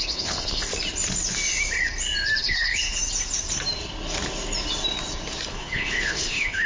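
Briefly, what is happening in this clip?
Small birds chirping and trilling repeatedly in the background, mixed with the short crackles and rustles of paper being folded and creased by hand.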